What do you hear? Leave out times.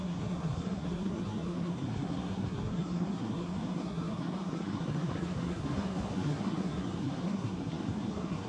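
Harley-Davidson Heritage Softail's V-twin engine running steadily at cruising speed, with the rush of riding wind, heard from the rider's seat.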